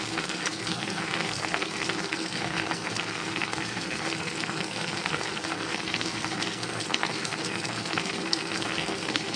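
Milkfish paksiw simmering in its vinegar and oil broth in an open pan: a steady crackle of many small bubbles popping.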